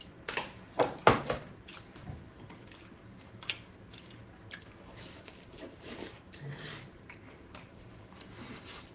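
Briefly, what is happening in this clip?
Tableware clatter during a meal: chopsticks and a spoon clicking and scraping against ceramic bowls, plates and a plastic container, in short scattered knocks.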